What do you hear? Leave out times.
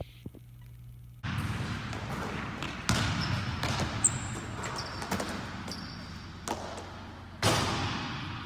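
A basketball bouncing and sneakers working on a hardwood gym floor, echoing through the large hall.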